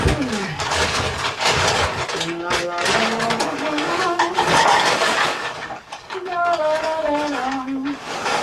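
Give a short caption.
Household clutter rustling and knocking as it is rummaged through.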